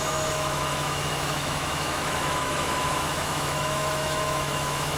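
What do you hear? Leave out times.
Diesel engine of the mobile crane holding the suspended locomotive body, running steadily at a constant speed.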